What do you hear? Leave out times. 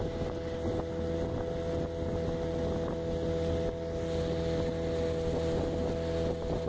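Engine of a small metal motorboat running steadily under way, a constant hum, with wind buffeting the microphone.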